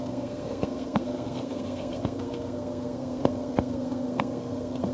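Scattered light clicks and scraping of a metal lens spanner wrench turning the retaining ring in a refractor's objective lens cell, over a steady low hum.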